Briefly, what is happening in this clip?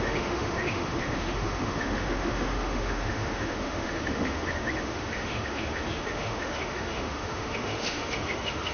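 Northern mockingbird singing: clusters of short, sharp high notes in quick bursts, over steady background noise.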